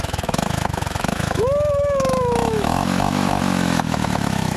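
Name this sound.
motorcycle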